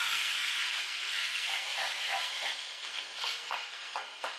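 Tomato-onion masala sizzling in hot oil in a cooking pan, a steady hiss. About halfway through, a spatula starts scraping and knocking against the pan as the masala is stirred.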